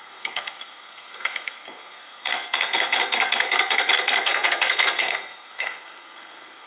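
Small high-temperature Stirling engine model with an alcohol burner, its flywheel started by hand: a few light clicks, then the engine runs with a fast, even clatter of about ten clicks a second for about three seconds before it stops. It cannot keep itself running; the owner puts its unsteady running down to a poorly held power piston.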